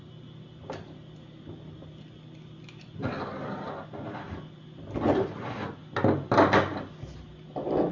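Handling noise from hand tools and a small plastic-and-metal robot car kit being put down and moved about on a tabletop: one sharp click about half a second in, then several bursts of clattering and rubbing in the second half.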